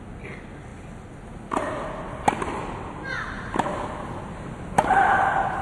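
Tennis ball struck with racquets in a rally on a grass court: a string of sharp pops about a second apart starting about one and a half seconds in, several followed by a short grunt from a player hitting the shot.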